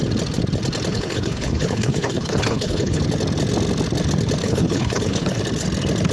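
1960s British Seagull two-stroke outboard motor running under way, a fast, uneven popping exhaust beat; the owner judges that it didn't sound great.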